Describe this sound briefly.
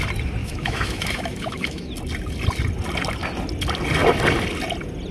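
Shallow river water splashing and sloshing irregularly as a barefoot man wades and dips his hand in the water.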